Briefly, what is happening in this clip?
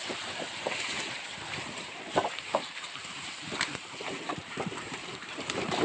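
A bundle of wooden poles being dragged by a carabao over a dirt trail, scraping and rustling continuously, with irregular knocks as the poles bump over the ground.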